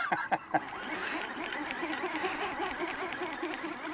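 A fishing reel being cranked during a fight with a blue catfish, a steady whirring over wind and water, with three sharp clicks close together near the start.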